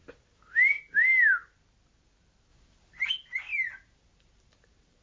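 Pet cockatiel whistling a learned tune: two clear notes that rise and fall about half a second in, then two higher, harsher notes that fall away about halfway through.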